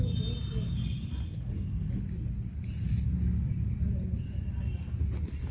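Insects trilling in a steady, unbroken high-pitched drone, over a low rumble.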